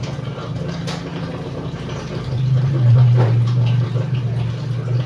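A steady low hum, louder for a couple of seconds in the middle, under soft rustling of a cloth wiping a baby monkey's face and hands.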